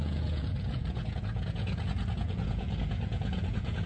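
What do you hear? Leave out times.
DCB M41 catamaran powerboat's engines running at idle as the boat creeps in at low speed, a steady low engine sound.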